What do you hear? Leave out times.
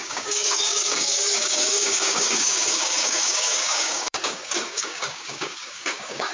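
Tap water running into a stainless steel saucepan.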